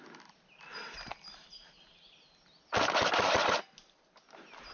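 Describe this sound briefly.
Airsoft rifle firing on full auto: two rapid bursts of sharp clacking shots.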